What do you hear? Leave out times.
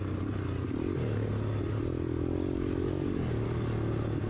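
Four-stroke pit bike engines running close by as the bikes ride a dirt track, the revs rising and falling with the throttle.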